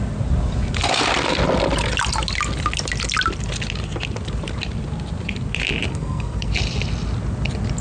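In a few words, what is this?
water splash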